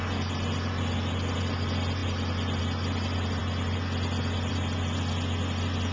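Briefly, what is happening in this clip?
Tractor diesel engine and pull-type forage harvester running steadily under load while chopping corn silage, heard from inside the tractor cab as a steady low drone.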